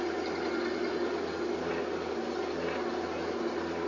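1968 Chevrolet Camaro's engine running steadily at low speed as the car creeps along.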